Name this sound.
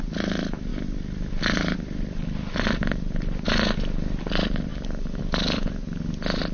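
cat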